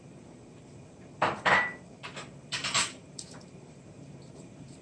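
Metal kitchenware clinking: a few knocks and clinks between about one and three seconds in, one leaving a short ringing tone, over a steady low background hiss.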